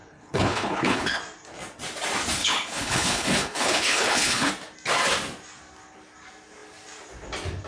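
Cardboard box and packing material scraping and rustling as a sewing machine is worked loose and pulled out, loud and busy for several seconds, then a few soft low bumps near the end as the machine is lifted clear.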